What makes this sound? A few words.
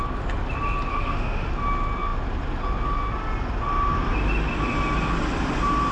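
bus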